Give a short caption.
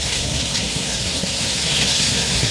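Sausages sizzling on a grill grate over a wood fire, with fat dripping and spitting onto the embers. The hiss is louder.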